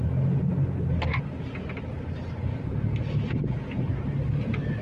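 Low in-cab rumble of a Toyota Hilux pickup driving slowly over a dirt off-road track, easing off about one and a half seconds in, with a couple of light knocks from the truck.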